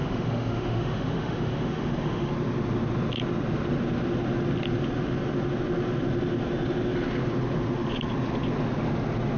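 Steady low rumble of an idling vehicle engine, with a steady hum through the middle and a few brief faint high chirps, one about a third of the way in and one past two thirds.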